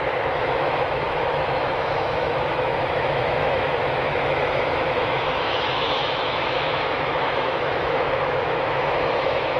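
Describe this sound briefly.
Eurofighter Typhoon's twin EJ200 jet engines running at a steady, unchanging level, a continuous loud roar with no rise or fall.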